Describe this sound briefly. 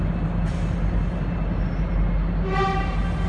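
Steady low rumble of diesel trains at a station platform.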